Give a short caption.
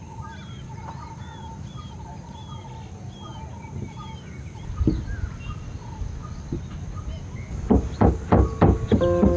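Birds calling in the background.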